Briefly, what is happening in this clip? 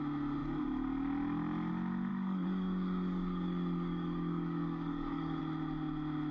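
Honda CB500F's parallel-twin engine running on the road. Its pitch glides down and steps back up several times, as the revs fall and the rider changes gear through the bends.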